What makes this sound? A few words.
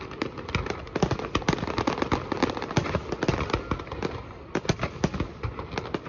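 fireworks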